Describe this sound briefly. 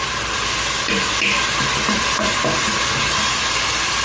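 Chopped red onion sizzling steadily in hot oil in a pot as it is sautéed until soft.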